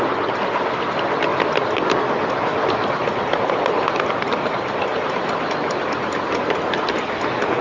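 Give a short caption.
Miniature 7¼-inch gauge steam train running along the track, its wheels clicking over the rail joints.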